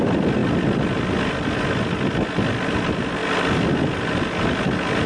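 Junior racing karts' small two-stroke engines running at speed as they pass through the corners at a distance, with wind on the microphone. The sound briefly grows brighter a little past halfway as a kart comes nearer.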